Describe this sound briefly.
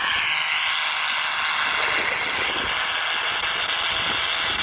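SUV engine running at high revs as it forces its way through deep snow, its pitch held for long stretches.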